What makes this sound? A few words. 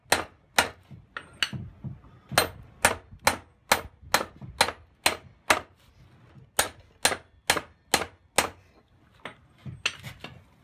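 hammer on anvil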